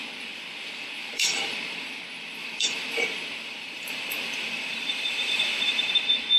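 Spatula working meringue out of a stainless-steel mixer bowl, with two sharp metallic clinks about a second and a half and two and a half seconds in. A faint steady high tone comes in about four and a half seconds in.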